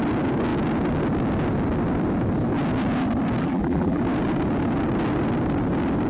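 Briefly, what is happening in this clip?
Trail motorcycle's engine running steadily at cruising speed, heard from the rider's helmet camera, with rushing air noise over it.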